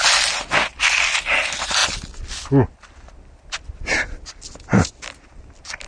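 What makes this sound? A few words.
footsteps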